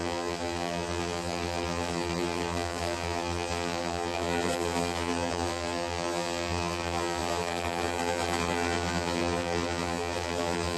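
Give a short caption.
Freight train hopper cars rolling past close by: a steady rumble of steel wheels on rail.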